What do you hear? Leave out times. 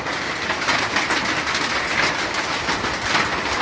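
Hailstorm with heavy rain: a steady, dense hiss of falling rain, thick with sharp taps of hailstones and drops striking.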